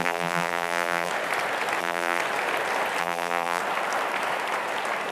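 Large audience applauding, a steady wash of many hands clapping.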